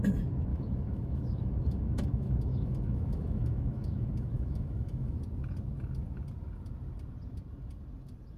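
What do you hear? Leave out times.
Car engine and tyre noise heard from inside the cabin while driving slowly.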